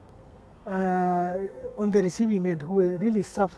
Zoo-Park, Windhoek, Namibia - The genocide...
Joe Murangi, a Herero, tells me about the 1904 war and genocide on the Herero people by the German colonial forces….
Joe Murangi is a traveler, an ex-boxer, aspiring writer and founder of 'Volunteers Association Namibia'.